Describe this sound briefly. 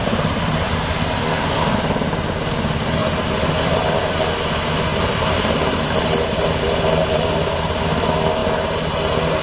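Helicopter running steadily.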